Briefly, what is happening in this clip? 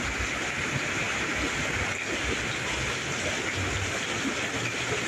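Very heavy tropical rain pouring down steadily, an even, unbroken hiss of the downpour.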